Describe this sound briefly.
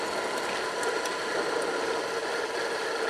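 Benchtop drill press running and cutting as it bores a hole.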